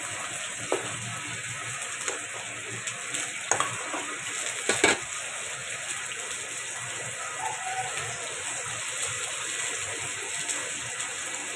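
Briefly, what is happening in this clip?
Steady bubbling hiss of liquid cooking in a large stainless steel stockpot on an induction hob.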